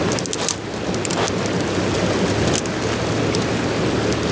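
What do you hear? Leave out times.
Dry-branch campfire crackling with scattered sharp pops.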